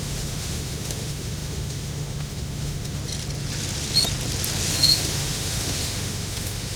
Lithuania, Utena, last years's reed in water - last years's reed in water
sounds in the grass, near water